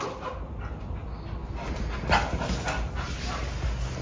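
A dog whimpering faintly, a few short high whines about halfway through.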